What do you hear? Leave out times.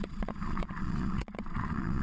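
Riding noise picked up by a mountain-bike-mounted action camera in heavy rain: a steady rumble of wind and tyres on the microphone, with frequent knocks and rattles as the bike jolts over rough ground.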